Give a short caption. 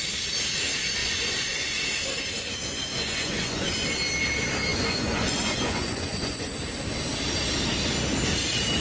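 Freight cars of a passing mixed freight train rolling by at close range: a steady rumble of wheels on the rails with thin, high-pitched wheel squeal running through it.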